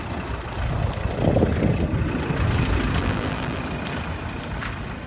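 A road vehicle driving past, its low rumble swelling about a second in and slowly fading away.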